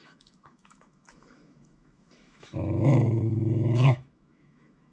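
A dog's drawn-out low vocalization: one steady-pitched sound lasting about a second and a half, starting a little past the middle.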